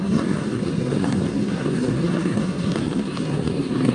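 Whipped cream dispenser spraying cream from its nozzle: a steady hiss that starts just after the beginning.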